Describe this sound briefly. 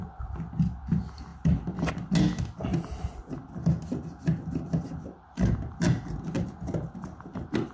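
Mounting screw being driven into the wall by hand with a Phillips screwdriver, through the plate of a power point.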